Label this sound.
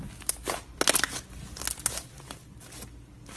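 slime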